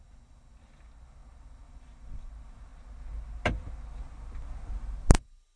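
Low steady rumble inside a stationary car's cabin, broken by a few sharp clicks. A loud knock comes about four and a half seconds in, and right after it the rumble stops abruptly.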